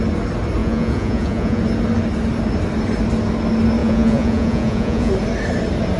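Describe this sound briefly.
Alstom C-series electric railcar standing at a platform, its onboard equipment giving a steady low hum over a constant rushing noise.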